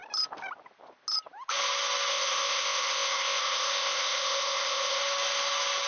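FPV quadcopter's motors and propellers spinning at a steady idle: an even whine with hiss that starts suddenly about one and a half seconds in and holds one pitch. Before it, faint scattered clicks and chirps.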